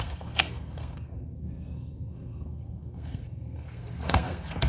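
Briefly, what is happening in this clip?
Picture book being handled and its pages turned close to the microphone.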